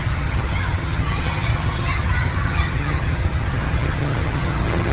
Standing next to school, Students in the game area
Please turn up the volume
Binaural recordings, Zoom H4n+ Soundman OKM II